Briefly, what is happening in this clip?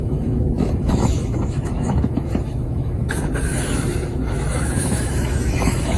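Long-handled snow brush sweeping heavy snow off a car's roof and windows, soft brushing and swishing strokes with snow sliding off, over a steady low rumble.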